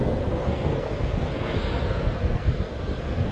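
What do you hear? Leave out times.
Strong wind buffeting the microphone at downhill longboarding speed, over a steady rumble of skateboard wheels rolling on asphalt.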